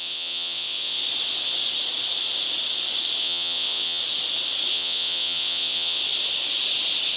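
Steady, high-pitched insect chorus, unbroken throughout.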